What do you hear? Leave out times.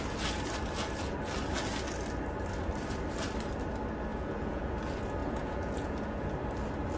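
Afloia air purifier's fan running steadily on its high setting, with plastic packaging film crinkling and crackling in hands over it.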